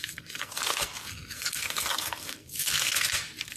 Wet Crunching 2
Wet crunching sounds of a bell pepper. Could be used for a zombie eating brains, or maybe some fast growing vines in a cave. Or perhaps stepping on some wet earth. Slightly echo room. Endless opportunities.
Recorded on a Blue Yeti Microphone. Background noise removal.
chew, pepper, eat, interior, zombie, crunch, apple, vines, bell, bite, grow, munch, wet